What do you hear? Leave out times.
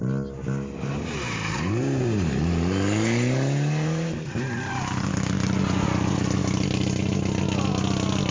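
Rally car engine revving hard in repeated rising and falling sweeps.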